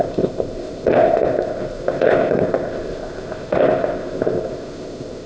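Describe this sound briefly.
Fireworks exploding in the sky, about seven sharp bangs at irregular intervals with smaller pops between, each bang trailing off in a rumbling echo.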